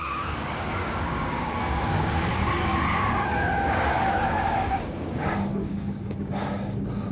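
Tyres of a McDonnell Douglas MD-83 airliner skidding and screeching along the runway pavement in a hard touchdown for about five seconds, then a quieter rolling rumble with a steady low hum.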